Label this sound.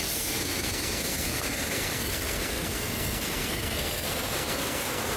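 waterfall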